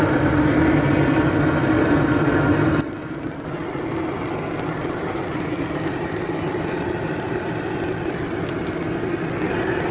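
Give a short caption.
Hand-held propane torch burning steadily, blasting its flame into an offset smoker's firebox to light the wood fire: a loud, steady rushing roar.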